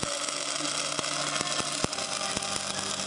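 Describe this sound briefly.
Stick (SMAW) welding arc crackling steadily on steel pipe.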